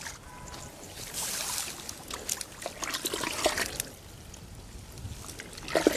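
Shallow water trickling and sloshing in faint, intermittent bouts, with small clicks and a louder bout near the end.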